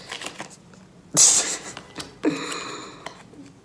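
A short, sharp breath of laughter through the nose about one and a half seconds in, then a softer voiced breath about a second later, with faint rustling of a handled card pack between.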